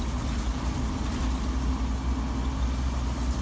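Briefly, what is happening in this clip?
Scania N230UB OmniCity bus heard from inside the saloon while under way: its nine-litre five-cylinder diesel engine gives a deep, steady drone whose pitch shifts a few times with speed, over road noise.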